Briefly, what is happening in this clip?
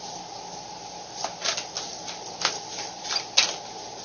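A deck of oracle cards being shuffled by hand: faint, irregular flicks and slaps of the cards, with a few quicker flurries.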